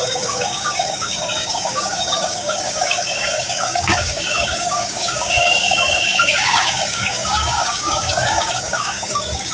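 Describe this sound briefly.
Thick masala gravy with potatoes bubbling and sizzling in an aluminium pot on the stove, a dense patter of small pops.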